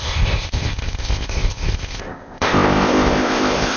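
Heavily distorted, clipped audio from a bot-processed meme edit: a loud crackling rumble that, about two and a half seconds in, jumps abruptly to a dense wall of full-volume distorted noise.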